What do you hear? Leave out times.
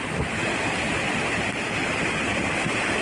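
Loud, steady rush of a waterfall, white water pouring down over rock into a pool.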